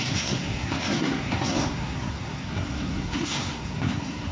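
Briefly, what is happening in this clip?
Electro-pneumatic hair-pin riveting machine running its automatic cycle.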